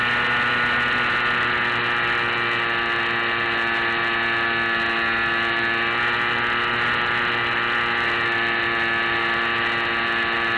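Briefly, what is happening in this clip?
Electric motor and propeller of a HobbyZone Champ RC plane running steadily in flight, heard loud and close from a camera mounted on the plane.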